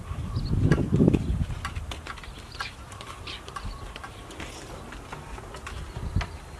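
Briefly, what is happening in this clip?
An insect buzzing over light footsteps on packed dirt.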